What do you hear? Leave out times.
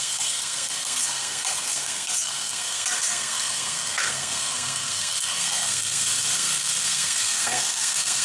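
Cauliflower and green capsicum sizzling as they stir-fry in a nonstick wok, with a spatula scraping and clicking against the pan all through.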